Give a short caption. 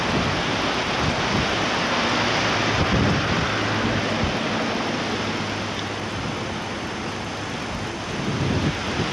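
Wind buffeting a camcorder microphone: a steady rushing noise with a few low rumbling gusts.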